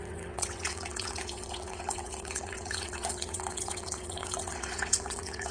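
RO water purifier running: the booster pump gives a steady hum while the first purified water from a newly fitted Filmax 80 membrane trickles and splashes out with irregular drips.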